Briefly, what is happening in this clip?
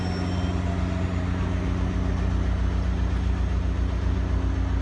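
Caltrain F40PH diesel locomotive's engine running with a steady, deep hum.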